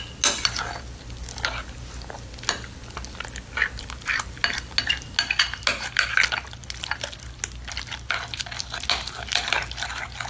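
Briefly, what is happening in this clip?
Metal tablespoon stirring slime in a bowl, with irregular clinks and scrapes of the spoon against the bowl. Liquid starch is being mixed into the glue to activate the slime.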